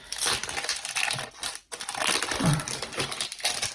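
Pokémon TCG booster pack's foil wrapper crinkling and being torn open, as a run of short, irregular crackly rustles.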